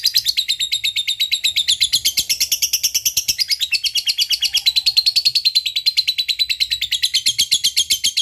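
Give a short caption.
Lovebird giving its long 'ngekek' chatter, a rapid, unbroken trill of high repeated notes.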